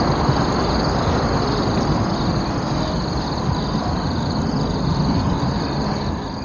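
Outdoor ambience: a steady high insect chorus over low rumbling noise, fading out near the end.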